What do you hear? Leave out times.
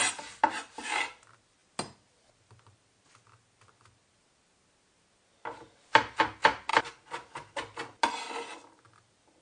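A kitchen knife chopping on a wooden chopping board in quick runs of strokes, with the blade scraping across the board between runs as wild garlic leaves and capers are chopped and gathered.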